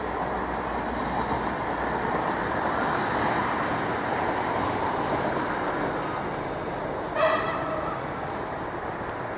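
A train running past: a steady rumble of wheels on rails that swells towards the middle and slowly fades. A short, sharp pitched sound cuts in about seven seconds in.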